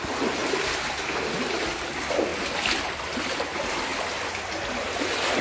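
Stream water rushing over rocks through a narrow cave gorge: a steady hiss of flowing water.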